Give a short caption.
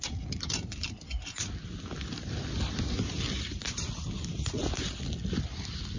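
Wood campfire crackling, with sharp pops and clicks scattered throughout.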